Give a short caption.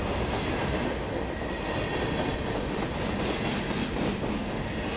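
Open-top coal cars of a CSX coal train rolling past at close range: a steady, loud rumble of steel wheels on the rails with a repeating clickety-clack as each car's wheels go by.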